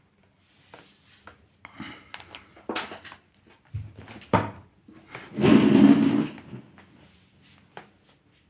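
Handling noises on a laptop workbench: scattered clicks and knocks of tools and plastic parts, with one louder, longer noise lasting about a second near the middle.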